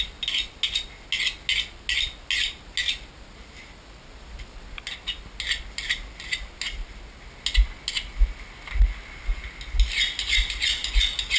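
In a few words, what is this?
handling noise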